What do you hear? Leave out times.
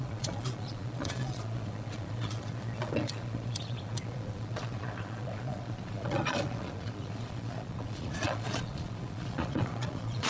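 Occasional sharp clinks and knocks from work on a clay tile roof, with tiles and tools being handled, over a steady low hum.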